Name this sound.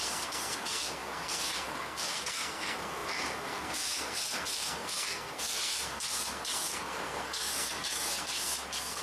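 spray can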